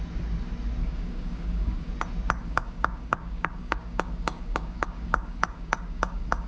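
Rapid, even metal-on-metal taps, about four a second and each with a short ring, starting about two seconds in: a hammer tapping at a two-stroke cylinder's exhaust valve, which is seized by heavy carbon buildup, to drive it out.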